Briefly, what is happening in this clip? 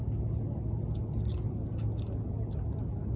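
Hand pruning shears snipping dormant grapevine canes.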